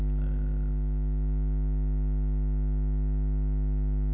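Loud, steady electrical mains hum with its buzzy overtones, picked up in the recording.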